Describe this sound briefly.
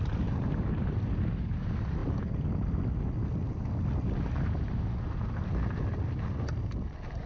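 Wind buffeting the microphone of a mountain bike ride down a rocky gravel track, with steady tyre rumble and scattered rattling knocks as the bike rolls over stones.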